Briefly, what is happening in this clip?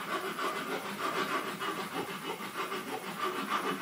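Honda Shadow 125's small V-twin engine idling steadily through its dual chrome exhaust pipes, faint and even.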